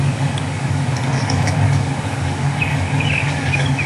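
Small birds chirping, a few short, scattered high chirps that come more often in the second half, over a steady low hum.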